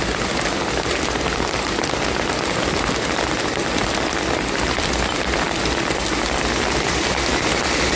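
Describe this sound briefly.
Steady rain falling.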